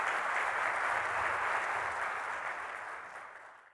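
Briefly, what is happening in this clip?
Audience applauding in a hall.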